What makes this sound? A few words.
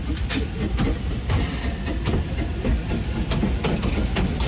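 steam locomotive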